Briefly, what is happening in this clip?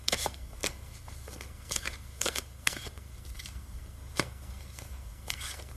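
A deck of oracle cards being shuffled overhand by hand, the cards tapping and slapping against each other in many short, irregular clicks.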